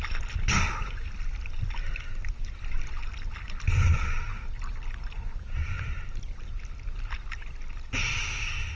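Sea water sloshing and splashing against a camera held at the surface in a light chop, with a steady low rumble and several separate splashes of under a second each.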